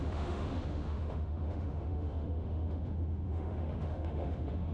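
Steady low rumble of car engines and road noise, with no distinct rev or pass-by standing out.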